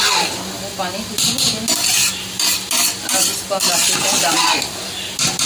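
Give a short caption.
A metal spoon stirring and scraping boiling rice in a large aluminium pot, with many clinks and knocks against the pot, before the pulao is covered to go on dum.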